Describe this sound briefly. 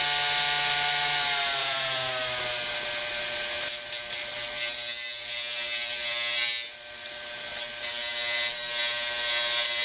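Hard-drive spindle motor spinning a platter faced with an abrasive disc, with a pencil tip pressed against it: a harsh grinding hiss comes in repeated stretches over the motor's whine, and the whine falls in pitch under the load.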